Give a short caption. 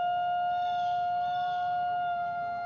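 Coyote howling.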